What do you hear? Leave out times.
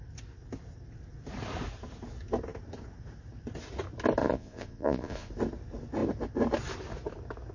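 Hands tapping, pressing and knocking on the interior trim of a 2018 Audi A5 Cabriolet: the plastic centre-console panels, a storage compartment and the glovebox lid. A long run of small clicks and knocks with some rubbing.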